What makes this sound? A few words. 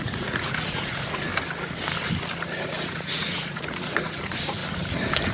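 breathing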